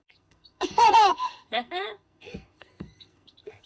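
A baby laughing: a loud, high squealing laugh about a second in, followed by a few shorter, softer giggles.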